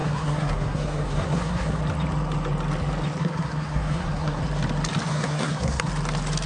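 Boat motor running steadily at low trolling speed, a constant low hum, with water trickling and lapping around the hull. A hooked striped bass splashes at the surface about five seconds in as it is brought to the net.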